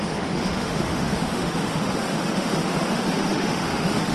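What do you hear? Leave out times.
Fast, glacial-fed creek rushing over boulders: a steady whitewater rush.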